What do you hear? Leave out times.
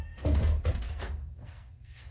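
A few dull knocks and thumps.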